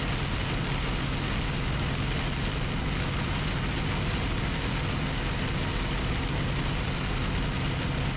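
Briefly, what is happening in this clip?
Steady drone of a truck's engine and road noise heard from inside the cab while driving, with an even hiss over it and no change in level.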